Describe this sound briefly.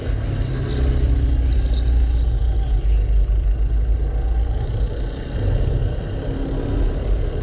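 Go-kart engine running hard under racing load, heard from on board the kart, its note rising and falling with the revs through the corners; the sound drops briefly a few times.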